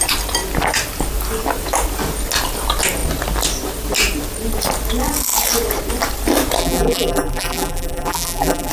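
A person chewing and crunching food with irregular mouth clicks, with a loud sharp crunch about four seconds in as a piece of raw onion is bitten.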